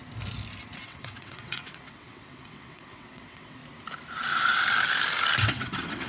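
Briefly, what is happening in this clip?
Plastic pull-back toy car's wind-up spring motor whirring and clicking through its gears in several separate runs as it is pulled back and let go.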